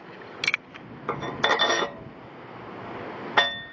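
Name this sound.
drill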